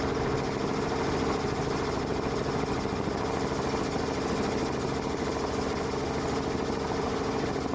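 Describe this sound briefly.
Helicopter engine and rotor running steadily, heard from aboard as a constant hum.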